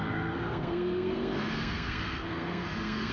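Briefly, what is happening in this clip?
Car engine running at a steady cruise with road and wind rush.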